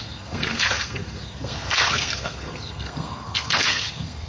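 A dog splashing in a shallow muddy pool as it paws and lunges at the water after fish. There are three main splashes: about a second in, two seconds in, and nearly four seconds in.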